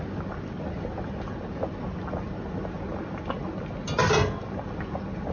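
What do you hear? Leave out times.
Pot of bamboo shoots boiling in rice-bran water to draw out their bitterness: a steady bubbling with scattered small pops.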